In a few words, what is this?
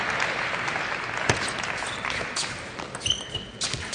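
table tennis ball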